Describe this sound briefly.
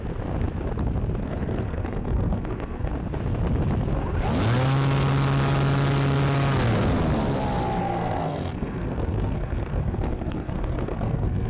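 Airflow rushing over the microphone of an RC flying wing's onboard camera in flight, a steady loud wind noise.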